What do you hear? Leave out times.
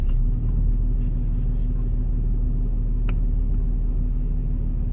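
Toyota Tacoma's engine running, heard from inside the cab as a steady low rumble.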